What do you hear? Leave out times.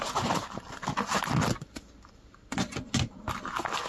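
Stiff laminated X-Pac VX21 fabric of a zip pouch rustling and crinkling in the hands in uneven bursts as small tools are pushed into its slots, with a few sharp clicks. There are short pauses between the bursts.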